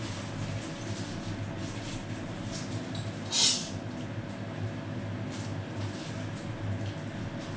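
A steady low mechanical hum, like a running fan, with faint clinks of tableware and one short hiss a little under three and a half seconds in.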